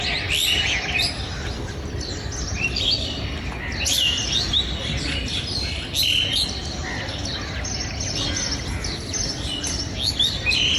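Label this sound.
bird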